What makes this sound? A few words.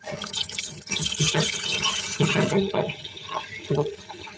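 hand pump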